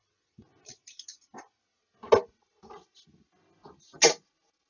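Steel-tip darts striking a Winmau Blade 5 bristle dartboard: a few faint clicks and two sharp knocks about two seconds apart, the second the loudest.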